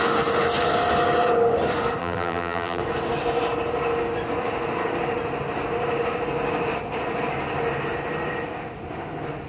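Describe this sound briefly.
Amtrak Southwest Chief passenger train running at speed, heard from inside a passenger car: a steady rumble and rattle of the ride with a high, steady squeal from the wheels.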